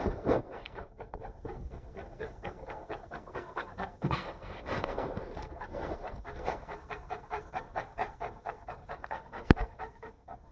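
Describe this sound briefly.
Saint Bernard puppy panting with quick, rhythmic breaths, with a few sharp knocks among them.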